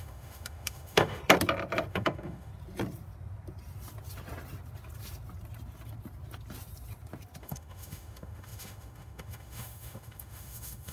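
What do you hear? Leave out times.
Gloved hands fitting a rubber hose and its plastic clip in a car's engine bay: scattered clicks and rubs.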